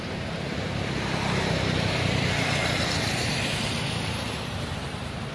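A motor vehicle passing by, its engine and road noise rising to a peak about two seconds in and then fading away.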